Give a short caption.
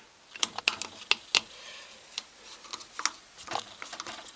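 Irregular light clicks and taps from the rangehood's plastic fan blade being handled and turned on its motor shaft.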